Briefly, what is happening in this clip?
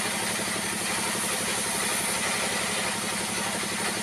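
Diesel-driven circular saw bench running steadily while rough planks are fed through and ripped into boards.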